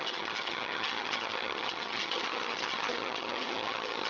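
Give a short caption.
Skew rolling machine running, its spiral rolls forming a red-hot steel bar into grinding balls: a continuous dense clatter with many small clicks.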